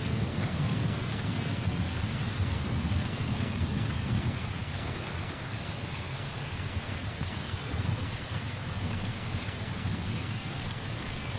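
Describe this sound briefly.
Heavy rain falling steadily under a continuous low rumble of thunder.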